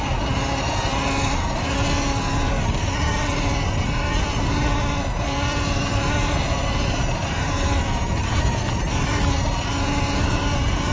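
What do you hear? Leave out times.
Sur Ron X electric dirt bike's motor and drivetrain whining while it is ridden across grass.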